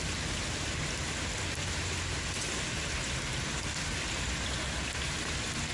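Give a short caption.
Torrential thunderstorm rain falling steadily on wet pavement and floodwater, a steady hiss over a low rumble.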